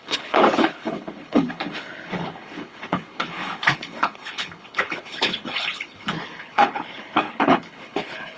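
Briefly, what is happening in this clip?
Irregular clinks and knocks of bowls and utensils being handled, a couple of sharper knocks louder than the rest.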